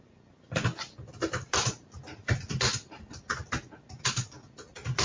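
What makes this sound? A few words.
clicking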